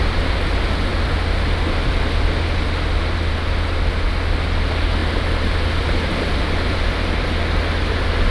幸福沙灣, Hsinchu City - Seawater begins to boom
Seawater begins to boom, On the beach, Binaural recordings, Sony PCM D100+ Soundman OKM II